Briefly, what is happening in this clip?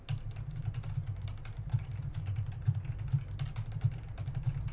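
Fast typing on a computer keyboard.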